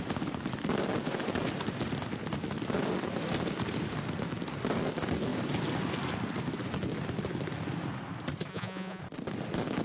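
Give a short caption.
Fireworks crackling and popping in a dense, continuous barrage of rapid small bangs.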